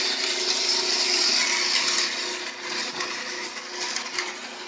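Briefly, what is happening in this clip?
Model train running on its track: small electric motor whirring and wheels clicking over the rails.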